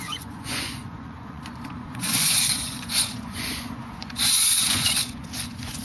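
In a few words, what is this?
RC car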